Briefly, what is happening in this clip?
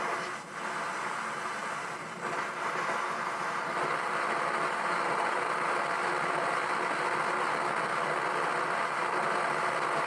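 LPG heating torch burning steadily, its gas flame giving a constant hiss as it heats copper in a covered crucible.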